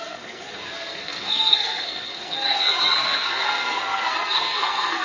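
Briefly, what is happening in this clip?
Many overlapping voices of spectators and coaches talking and calling out in a large, echoing hall, with short high-pitched squeaks a few times.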